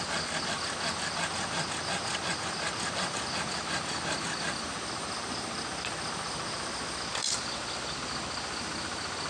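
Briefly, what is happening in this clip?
Insects chirping steadily.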